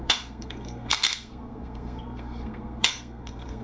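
Handgun being dry-fired: a sharp click of the trigger breaking, then a quicker burst of clacks from working the slide, twice over.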